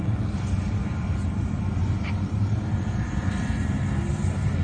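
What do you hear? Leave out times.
Engines of a queue of race cars running and pulling away one after another in a continuous low drone.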